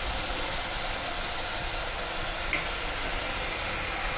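Diced bacon sizzling faintly and steadily in a stainless steel skillet as its fat slowly renders.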